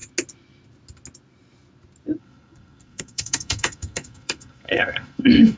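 Computer keyboard typing: a few scattered keystrokes, then a quick run of keys about three seconds in as values are entered into a spreadsheet.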